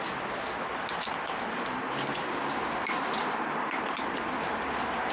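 Screwdriver clicking against a Mikuni motorcycle carburettor while its float bowl screws are done up: about half a dozen small, sharp, scattered clicks over a steady faint hiss.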